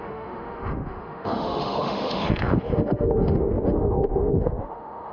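Shallow rocky stream rushing below a waterfall. About a second in, the microphone plunges into the current with a splash. For about two seconds the sound turns to a muffled underwater gurgle and rumble, then it surfaces near the end to open-air rushing water.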